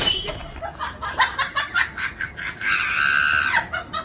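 A person snickering: a run of short, quick bursts of laughter, with a sudden sharp hit at the start and a held high-pitched note about three seconds in.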